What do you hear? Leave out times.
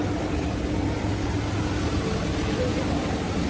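Steady background hum of a large indoor shopping mall: a low rumble with a faint wash of distant voices.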